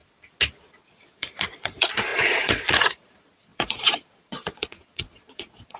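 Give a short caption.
Tarot cards being handled over a table: a scatter of light clicks and taps as cards are picked up and set down.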